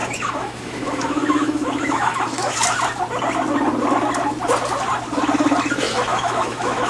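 Guinea pigs rumbling: three low, vibrating purr-like buzzes, each a little under a second, the rumble of a boar courting or asserting rank in a newly merged herd. Between them comes pattering and rustling of small feet in wood shavings.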